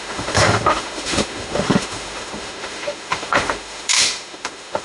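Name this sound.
knocking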